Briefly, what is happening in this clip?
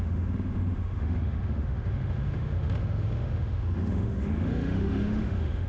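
ATV engine idling steadily.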